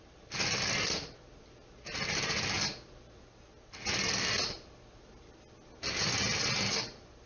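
Moorebot Scout robot's small drive motors and mecanum wheels running in short bursts as it is driven by joystick, about four bursts each under a second long, roughly one every two seconds.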